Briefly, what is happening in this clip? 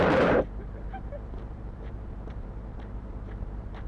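Quadcopter motors and propellers buzzing loudly with a steady hum, close to the onboard camera's microphone.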